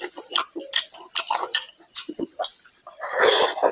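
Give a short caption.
Close-miked wet chewing of a mouthful of mughlai paratha: quick lip smacks and mouth clicks.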